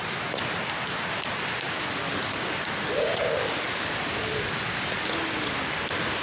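Mora 510 carbon-steel knife carving a wooden spoon: a run of short, sharp clicks at irregular intervals as the blade cuts through the wood. Low cooing bird calls sound in the background from about halfway through.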